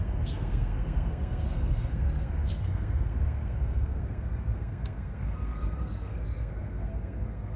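Outdoor ambience: a steady low rumble with short, high chirps in groups of three or four, about three a second, coming twice.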